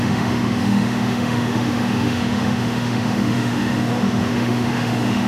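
Steady mechanical hum of building equipment: a constant low drone that does not change.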